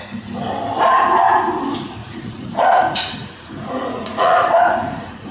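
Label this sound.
dog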